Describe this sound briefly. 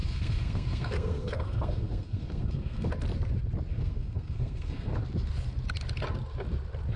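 Wind buffeting the microphone while a cyclocross bike rattles over bumpy grass and dirt, with scattered clicks and knocks.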